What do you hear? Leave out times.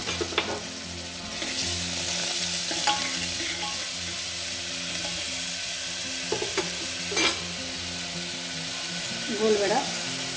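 Chillies, onion and garlic-ginger paste sizzling steadily in hot oil in a pan as the tempering for dal fry is stirred, with occasional sharp clicks and scrapes of the spoon against the pan.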